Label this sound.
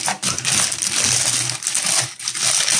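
plastic wrapper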